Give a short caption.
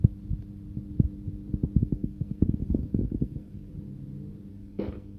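Cats eating wet food from metal bowls: a stream of irregular soft clicks and smacks of chewing and licking, over a steady low hum.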